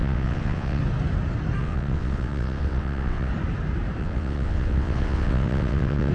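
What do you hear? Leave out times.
City road traffic.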